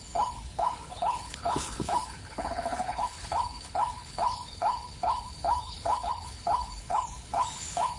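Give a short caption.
White-breasted waterhen calls.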